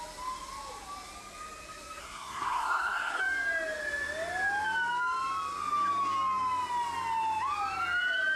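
Wail sirens of a convoy of old fire engines led by a Volvo FL6, several sirens sweeping slowly up and down out of step with each other. They grow louder about two and a half seconds in as the engines come closer.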